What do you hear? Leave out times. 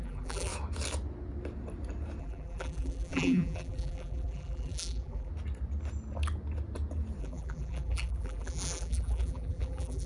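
Close-miked chewing of a hand-fed mouthful of rice and masoor dal, with a steady low mouth rumble and a few sharp wet mouth clicks and lip smacks.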